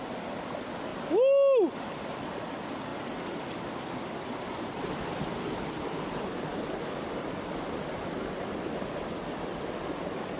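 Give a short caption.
Steady rush of water running over rocks and mud.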